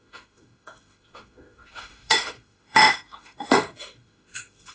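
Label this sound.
cutlery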